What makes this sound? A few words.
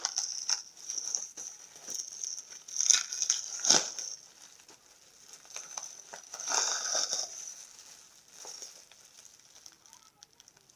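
plastic bag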